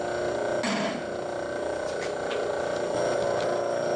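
Rhodes metal shaper turning slowly on a temporary right-angle gear drive: a steady mechanical hum with several whining tones, growing a little louder near the end. About a second in, a single sharp clank as the access cover over the bull gear is shut.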